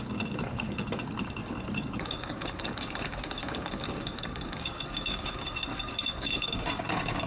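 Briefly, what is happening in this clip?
Galvanized anchor chain rattling and clinking link against link as it is hauled up over the boat's bow.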